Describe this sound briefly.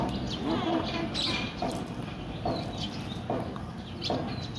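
Rooster and hens clucking.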